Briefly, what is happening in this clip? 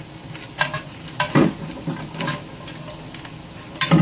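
Food frying in oil in a pan, a steady sizzle, with sharp clinks and knocks of a utensil against the pan several times.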